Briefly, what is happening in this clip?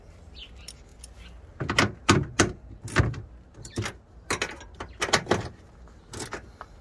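Irregular clicks, knocks and rattles of hands working inside a car's trunk, handling the trunk-side liner and trim and small tools. They come in two busy spells.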